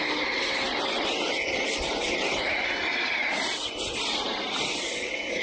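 Pressure washer foam cannon spraying foam, a steady hiss.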